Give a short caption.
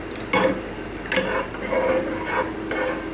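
Metal spoon stirring thick creamy mushroom soup in a saucepan, scraping and clinking against the pan in an irregular run of knocks.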